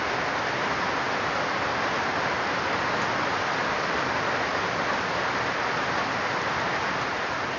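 Steady rain falling on dense leafy trees, an even hiss that fades out near the end.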